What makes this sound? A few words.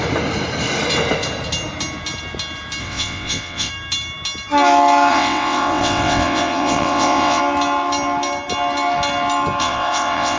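train horn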